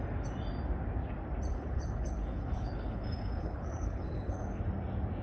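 A small songbird chirping: a quick string of short, high, sharply falling notes in twos and threes, then a few thin, slightly longer whistled notes, over a steady low rumble.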